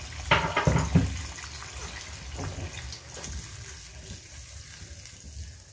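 A silicone spatula stirs chicken pieces in a pan of freshly added hot water and masala, and the liquid sloshes. There are a few knocks about half a second in, and the stirring quietens toward the end.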